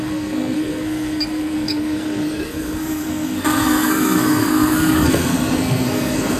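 Steady drone of aircraft engines at an airport: a constant hum with a rushing hiss, which gets louder about three and a half seconds in and then eases a little.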